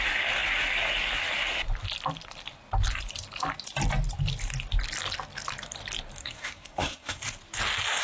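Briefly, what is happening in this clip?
Kitchen handling sounds.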